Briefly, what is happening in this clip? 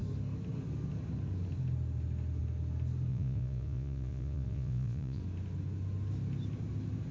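A single-decker bus's diesel engine running under way, heard from inside the passenger cabin as a steady low drone.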